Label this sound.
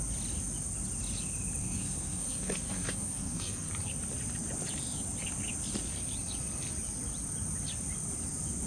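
insects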